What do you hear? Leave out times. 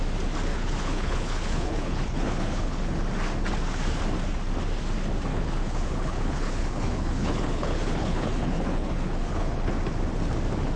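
Wind buffeting the microphone on the deck of a sightseeing icebreaker under way, over a steady low rumble of the ship and rushing sea water.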